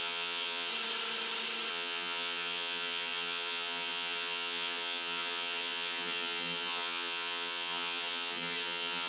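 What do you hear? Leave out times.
Sandblasting gun in a blast cabinet, a steady hiss of abrasive media stripping paint and rust off a small pressed-steel toy part, over a steady hum.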